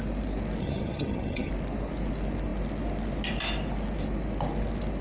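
Wooden spatula stirring in a metal pan, with a few light clinks of pan and dishes, the loudest pair about three and a half seconds in, over a steady low hum.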